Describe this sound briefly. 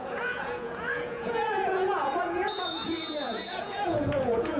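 Several people talking over one another, with two whistle blasts from a referee's whistle.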